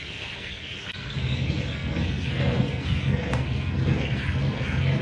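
A motor vehicle's engine rumbles low and steady, coming in about a second in, with high chirping behind it. A single sharp click near the middle, a racket striking the shuttlecock.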